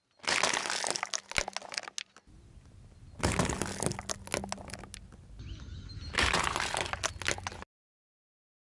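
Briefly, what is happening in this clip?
Car tyre rolling over and crushing food on asphalt: crackling and crunching in several separate stretches, with sharp cracks and short silent breaks between them. Puffed-rice balls crunch under the tread, and raw eggs in a plastic egg tray crack and burst.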